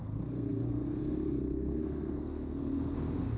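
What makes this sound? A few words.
ATV engine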